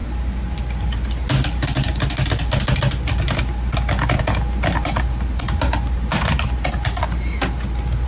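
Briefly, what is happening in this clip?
Continuous typing on the IBM ThinkPad 701c's "butterfly" expanding laptop keyboard.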